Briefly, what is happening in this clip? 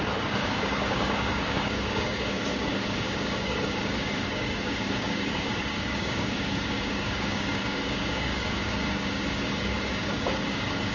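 Belt-driven wood lathe drive running steadily: the motor, belts and line-shaft pulleys make a continuous mechanical hum.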